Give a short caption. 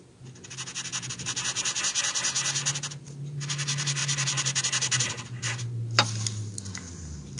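Felt-tip marker scribbling on a wooden spoon, coloring in with quick back-and-forth strokes.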